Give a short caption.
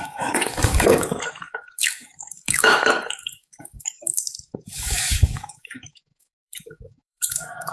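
Close-miked chewing of stretchy breaded fried cheese: wet, squishy mouth sounds and small bites in irregular bursts, with a couple of short pauses.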